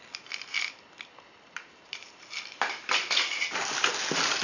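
A few faint clicks, then from about three seconds in a hand rummages in a cardboard box of firework rockets: crumpled paper packing rustles and crinkles, and the wooden rocket sticks give light knocks.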